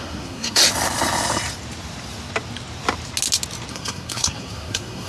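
Eating ramyeon from a metal camp bowl: a short loud slurp about half a second in, then several sharp clicks of chopsticks against the metal bowl and cooking pot as noodles are lifted out.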